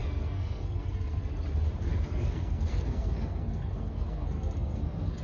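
Steady low rumble of a West Coast Motors bus on the move, heard from inside the passenger saloon. A passing ambulance siren fades out just as it begins, dropping in pitch.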